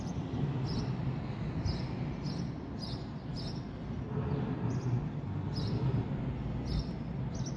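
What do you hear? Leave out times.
Outdoor city ambience.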